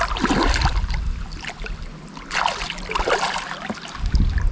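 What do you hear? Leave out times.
Hooked smallmouth bass splashing and thrashing at the water's surface in several short bursts as it is played in on a fly line, over a low rumble.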